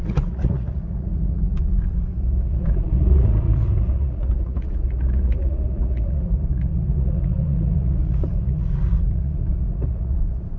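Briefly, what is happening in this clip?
Car driving slowly over snowy, icy streets, heard from inside the cabin: a steady low rumble of engine and tyres.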